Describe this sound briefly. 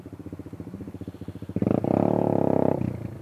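Motorcycle engines idling with an even beat.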